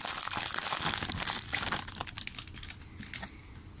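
Trading-card pack wrapper crinkling and tearing open for about two seconds, then a few faint scattered clicks and rustles.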